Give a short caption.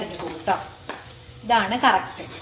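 Green gram vadas sizzling in hot frying oil while a wire spider strainer stirs and scoops them in the pan; a woman's voice talks over it at times.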